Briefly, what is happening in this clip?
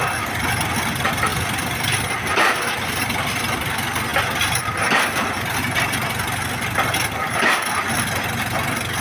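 Drop-hammer pile driver at work.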